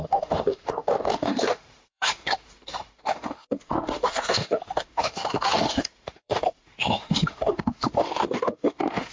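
Cardboard trading-card blaster boxes being torn open by hand: flaps ripping and the cardboard scraping and crackling in irregular bursts with short silent gaps.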